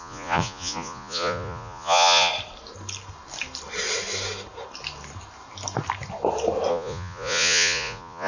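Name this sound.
slurping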